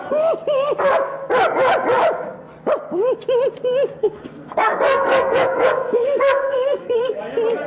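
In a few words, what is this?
barking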